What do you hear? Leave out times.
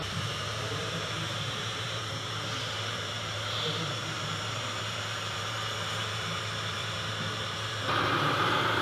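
Radio-controlled MAN tipper truck running with a steady engine-like hum.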